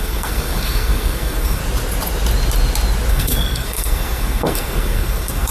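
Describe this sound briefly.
Irregular small clicks and taps, about a dozen, as a Panasonic DMC-TS30 compact camera is taken apart with a small screwdriver and tweezers, the metal tools knocking on the camera's case.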